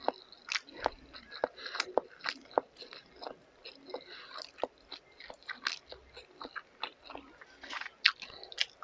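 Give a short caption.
Close-miked chewing and mouth sounds of someone eating stir-fried instant noodles (pancit canton) and fried egg by hand.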